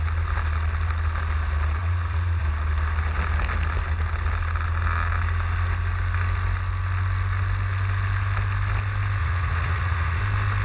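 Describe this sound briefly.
Racing kart engine at race pace, heard from on board.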